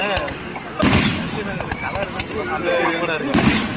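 A fireworks display with aerial shells bursting overhead: two loud bangs, about a second in and again about two and a half seconds later.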